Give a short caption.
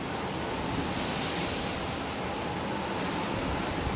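Ship under way: a steady rush of water with wind on the microphone and a low engine hum underneath.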